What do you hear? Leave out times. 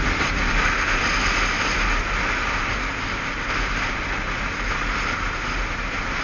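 Honda CBF500 motorcycle's parallel-twin engine running steadily at road speed, heard from the rider's helmet camera under a constant rush of wind on the microphone.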